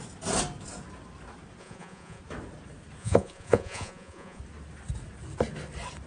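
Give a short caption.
Kitchen knife cutting food on a wooden board.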